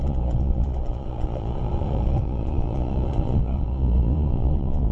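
Honda XR150L motorcycle underway on a muddy dirt lane: its single-cylinder four-stroke engine running under a steady rush of wind and road noise.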